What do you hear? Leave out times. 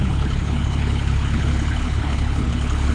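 Tractor diesel engine running steadily.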